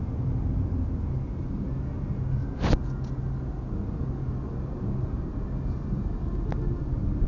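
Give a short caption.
Steady low rumble of city street noise, with a few sharp clicks and knocks.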